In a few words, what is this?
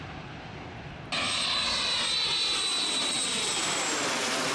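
jet aircraft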